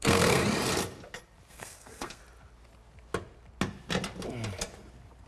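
Small cordless impact wrench hammering for about a second as it breaks loose the 19 mm bolt of an old caravan corner steady, followed by a few short metallic clicks.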